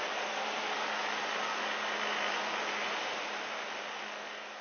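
Boeing 737-900ER's twin CFM56-7B turbofans at takeoff thrust, a steady rushing jet noise as the airliner lifts off and climbs away, fading out near the end.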